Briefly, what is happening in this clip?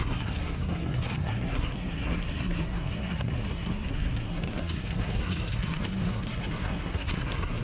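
Wind buffeting a GoPro's microphone in a steady rumble as a Kona Hei Hei mountain bike rolls fast over a gravel forest track, with tyre crunch and many small clicks and rattles throughout.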